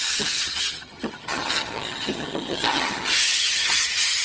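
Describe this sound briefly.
Small 0-6-0 steam tank locomotive moving slowly.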